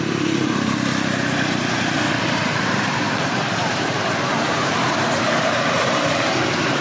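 Road traffic: a passing motor vehicle's steady engine and tyre noise, swelling slightly a little after halfway.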